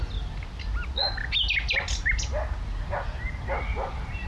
The nightingale's perspective, The Wet Triangle, Brehmestraße, Berlin, Germany - The nightingale's perspective
Recorded from an audio stream left overnight at this location. The mics were hidden in a thick bramble bush. The recording starts as a nice morning atmosphere with distance bell. A lesser whitethroat and blackbird are singing. The nightingale is sings very close by (would not happen if the recordist was personally present). It seems as if we are listening from his perspective. Around 7min30 dogs and (human) dog walkers pass by chatting. Again I get the rather odd impression that I'm hearing what the nightingale is hearing. He does pause slightly, maybe just checking, before singing again.
Deutschland